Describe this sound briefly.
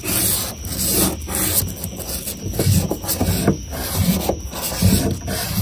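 A small metal part of a VW TDI vacuum pump being rubbed back and forth on sandpaper on a flat surface, a run of uneven scratchy strokes as it is sanded smooth to take out scratches.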